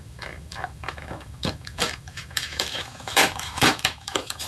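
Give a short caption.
Old plastic blister pack of a carded Hot Wheels die-cast car being cracked open and torn from its cardboard backing: crinkling and tearing with several sharp snaps.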